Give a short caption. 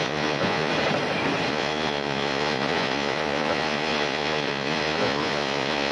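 Diesel locomotive running along the line, heard from its front platform: steady engine and rail noise, with thin wheel squeal as it rounds the curves.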